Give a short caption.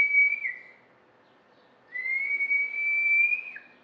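A person whistling two long, steady notes, each rising slightly in pitch.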